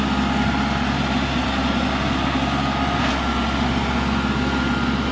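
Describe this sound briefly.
Kubota tractor's diesel engine running steadily as the tractor moves around.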